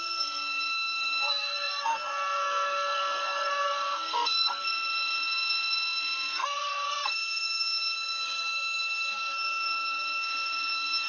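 CNC router running a quarter-inch end mill through walnut, a steady high-pitched whine of the router motor as it routs grooves. Three times, about five seconds apart, an added tone steps up for about half a second and drops back as the machine moves.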